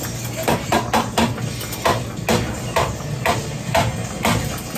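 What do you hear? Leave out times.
Metal kitchen tongs clacking.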